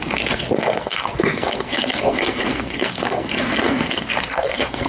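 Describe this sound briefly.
A person biting into and chewing crunchy fried food: dense, irregular crunches with chewing between the bites.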